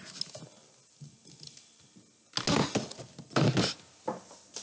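Handling thumps as a handheld camera is moved and set down on a wooden floor: a few dull knocks, the loudest about two and a half seconds in and another a second later, with smaller ones near the end.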